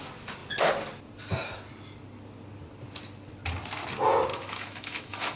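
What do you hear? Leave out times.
Scattered light knocks and clicks.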